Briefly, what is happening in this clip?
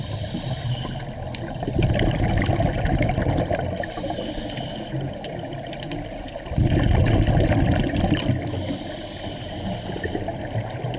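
Scuba exhalation bubbles heard through an underwater camera housing.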